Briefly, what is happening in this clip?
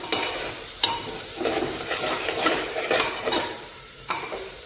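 A steel spoon stirring valor beans and tomato with spice powders in an aluminium pressure cooker over a gas flame, scraping the pan while the oil sizzles.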